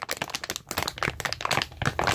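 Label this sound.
plastic packaging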